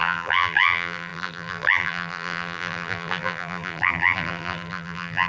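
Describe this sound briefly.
A pack of dogs barking at a cat they are hunting. The barks come in three volleys of quick, sharp barks.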